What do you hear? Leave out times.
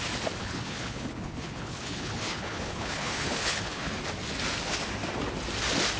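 Water rushing and splashing past a moving boat's hull, with wind buffeting the microphone in gusts.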